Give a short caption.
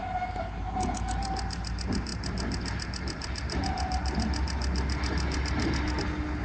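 A GP38-2 diesel locomotive drawing slowly closer.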